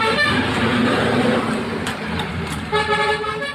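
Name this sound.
vehicle horn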